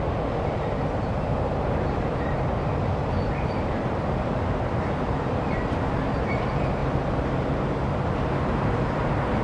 Ōsaki, Shinagawa-ku, Tōkyō-to, Japonia - Roadworks
Roadworks near the Oosaki station.
Tōkyō-to, Japan, February 2015